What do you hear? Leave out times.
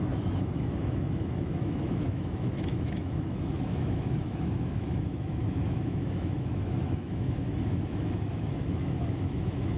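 Steady rumble and rush of a Qantas Boeing 747's engines and airflow, heard inside the passenger cabin over the wing.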